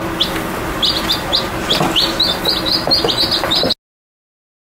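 Freshly hatched baby chicks peeping: many short, high peeps overlapping, growing busier about a second in, then cutting off suddenly near the end.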